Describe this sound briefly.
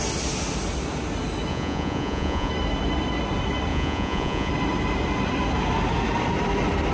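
FGC metro train running in an underground station.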